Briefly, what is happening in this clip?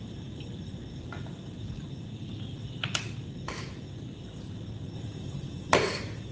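Low steady hum, with a fork clinking against a dinner plate a few times.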